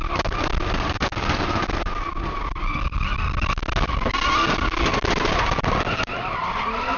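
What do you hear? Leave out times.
Drift cars' engines revving hard.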